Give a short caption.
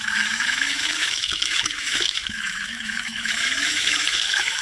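Water rushing past an underwater camera towed on a fishing line.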